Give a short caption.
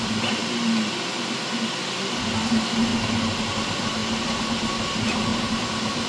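QIDI Q2 CoreXY 3D printer printing: its stepper motors hum and whine, shifting in pitch as the printhead moves back and forth, over a steady hiss of fans.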